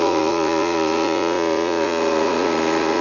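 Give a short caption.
Homemade vacuum cleaner's small electric motor and propeller fan running steadily: a constant motor hum as it sucks through its hose.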